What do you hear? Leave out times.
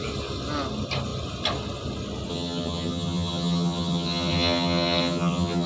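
Wheeled excavator's diesel engine running as it swings and digs, under background voices.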